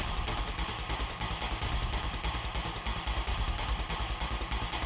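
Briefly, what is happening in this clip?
Background film score.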